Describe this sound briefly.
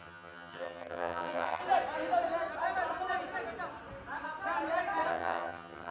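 Several voices talking over one another in indistinct chatter.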